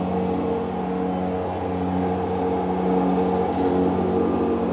Soundscapes > Other
A recording of a sit on lawn mower being used outside my flat. Semi open window perspective.
outdoor, grass, mower, cutting, machine, lawn